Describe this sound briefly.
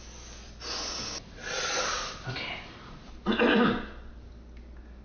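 A man breathing heavily in a series of loud, separate breaths.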